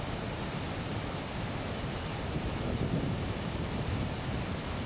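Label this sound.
waterfall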